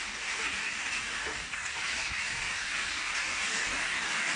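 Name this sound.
sea waves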